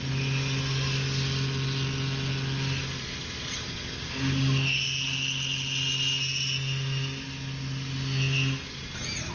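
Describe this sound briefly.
A machine tool cutting a crankshaft's crankpin: a steady motor hum that breaks off and resumes several times.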